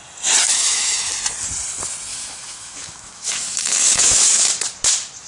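Lesli Black Bulls ground firework going off: its fuse hisses from under half a second in and fades. A few seconds later comes a loud burst of hissing crackle lasting about a second, ending in two sharp cracks.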